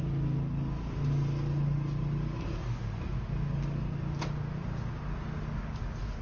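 Vehicle engine running steadily with a low hum that rises and falls slightly in pitch, and a single sharp click about four seconds in.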